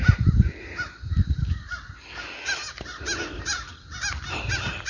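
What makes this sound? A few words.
crow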